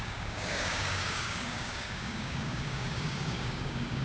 Karow, Buch, Berlin - Autobahn sonic violence
on top of Autobahn bridge, between Berlin Buch and Karow, sound of cars and vans on wet asphalt
(Sony PCM D50, DPA4060)